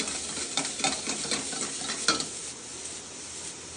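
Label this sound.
wok stir-frying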